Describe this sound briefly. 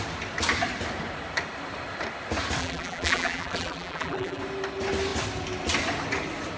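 Room-perfume filling and capping line running: a steady machine noise with frequent, irregular sharp clacks as plastic bottles knock together on the turntable and conveyor.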